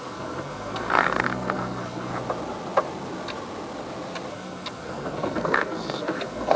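Car driving, heard from a dashcam inside it: a steady engine and road hum that rises about half a second in, with a croaky creak and scattered clicks and rattles, busiest near the end, as the car turns.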